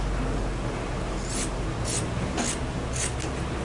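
Scissors cutting through cotton T-shirt fabric in a series of about six faint, crisp snips roughly half a second apart, starting a little over a second in.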